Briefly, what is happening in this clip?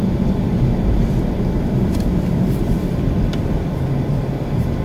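Steady engine and tyre rumble of a car driving along a paved road at moderate speed.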